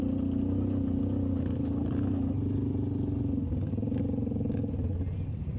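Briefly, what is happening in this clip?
Snorkeled ATV engine running under load as it wades through deep muddy water.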